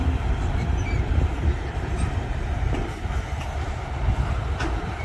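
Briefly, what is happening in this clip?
Train rolling past with a steady low rumble and some wheel clatter.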